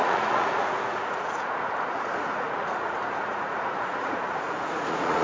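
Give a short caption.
GO Transit commuter train approaching, cab car leading with the MP40PH-3C locomotive pushing: a steady noise of the train on the track.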